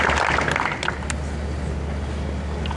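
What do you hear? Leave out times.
Congregation applauding.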